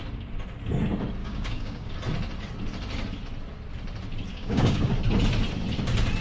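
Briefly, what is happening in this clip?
Inside a city bus under way: steady low engine and road rumble that swells and eases.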